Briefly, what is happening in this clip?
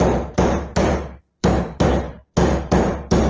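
Mallet blows driving a mainshaft bearing into a heated gearbox inner casing: one light tap.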